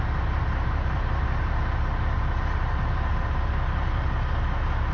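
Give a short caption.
KR301 diesel railcar (ex-Shigaraki SKR300) idling while stopped, a steady low engine rumble with a constant whine.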